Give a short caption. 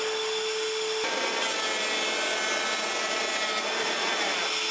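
Bosch GHO 18V cordless electric planer running at full speed with a steady whine, its blades cutting a shallow pass across an oak slab.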